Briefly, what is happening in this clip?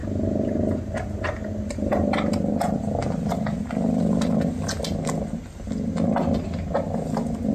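Maine Coon cats purring steadily and close up, a continuous low rumble that swells and eases, with small clicks and rustles of fur and paws.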